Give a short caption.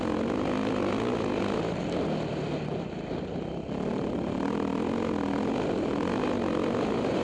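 2006 Yamaha YZ450F's single-cylinder four-stroke engine running under throttle as the dirt bike is ridden along a trail, heard from on board.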